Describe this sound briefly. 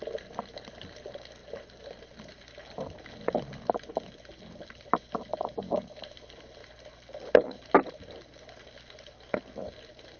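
Water sloshing and bubbling around an underwater camera, with scattered clicks and knocks.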